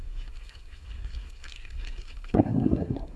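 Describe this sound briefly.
Diver breathing through a scuba regulator underwater.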